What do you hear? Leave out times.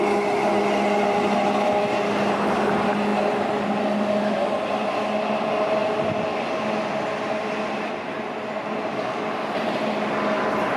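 Electric street trams running on city street track among road traffic.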